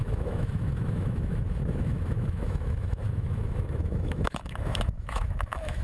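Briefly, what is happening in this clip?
Heavy wind rumble on the microphone of a kiteboarder's action camera as the board rides across choppy water, with a few short hisses of spray and water chop.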